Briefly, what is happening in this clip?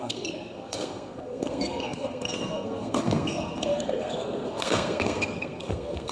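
Badminton rally in a gym: repeated sharp strikes of rackets on the shuttlecock, among short high squeaks of court shoes on the floor, over a murmur of voices in the hall.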